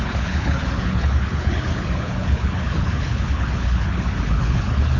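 Steady low rumble of background noise with a faint hiss above it, no distinct events.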